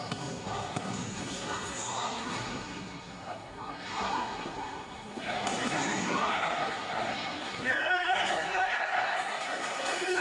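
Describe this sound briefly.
A basketball bouncing on a hardwood gym floor during play, with players and spectators shouting and talking. The sound echoes around a large hall.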